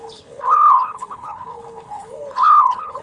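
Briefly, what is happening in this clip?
Zebra dove (perkutut) calling.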